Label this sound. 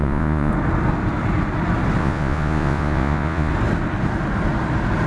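car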